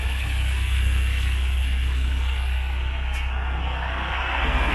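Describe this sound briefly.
A motor vehicle passing close by on the street.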